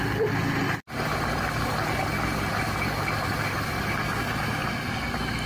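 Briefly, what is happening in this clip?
Hot oil sizzling and bubbling around a whole chicken deep-frying in a pan, over a steady low hum.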